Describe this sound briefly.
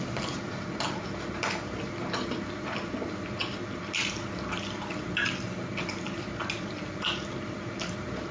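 Chewing a mouthful of tortilla wrap close to the microphone.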